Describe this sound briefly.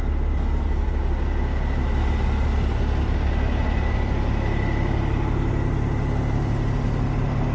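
The 2003 Western Star quad-axle dump truck's diesel engine running steadily.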